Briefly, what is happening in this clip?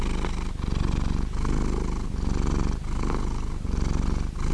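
Domestic cat purring steadily, a low rumble that pulses in an even rhythm with each in and out breath.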